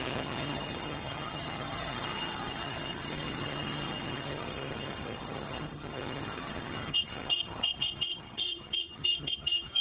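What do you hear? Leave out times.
Cars driving past with a steady rumble of engines and tyres.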